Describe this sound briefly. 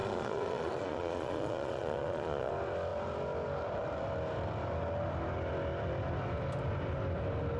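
Two drag cars launching side by side at full throttle and accelerating away down the strip, a vintage hot rod and a modern Dodge Challenger.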